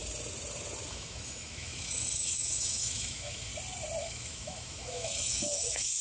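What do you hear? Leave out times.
Outdoor insect chorus: a steady high-pitched shrill, with two louder buzzing calls that swell up.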